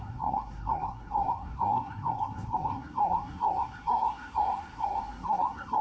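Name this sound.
siren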